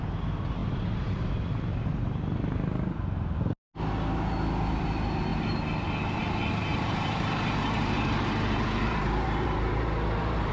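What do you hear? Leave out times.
Street traffic: motor scooters and other vehicles running along the road close by.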